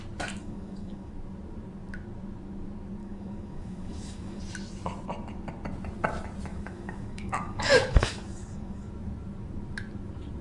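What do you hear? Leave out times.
Bathroom sink sounds.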